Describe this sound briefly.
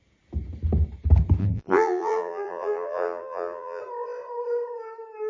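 A Doberman howling.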